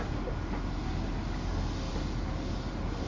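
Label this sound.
subway train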